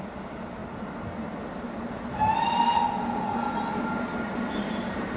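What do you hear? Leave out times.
GWR Castle Class 4-6-0 steam locomotive 5043 and its coaches running through at speed.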